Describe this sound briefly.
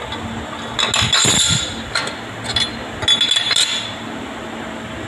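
Metal transmission parts clinking and knocking as they are handled and seated in an automatic transmission's aluminium case.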